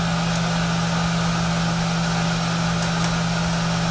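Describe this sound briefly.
Steady machine hum, like a running fan, with a constant low tone and no change in pitch or level.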